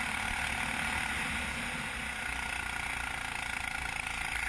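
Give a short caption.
Racing kart engine running hard at speed, heard from a camera mounted on the kart.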